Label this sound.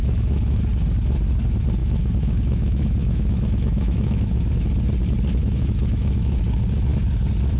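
truck engine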